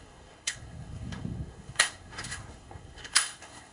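A few sharp knocks at intervals of a little over a second, the last two the loudest.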